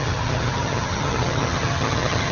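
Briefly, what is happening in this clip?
Mack tanker truck's diesel engine running and revving as it pulls away.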